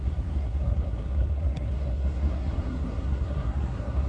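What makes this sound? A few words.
blower fan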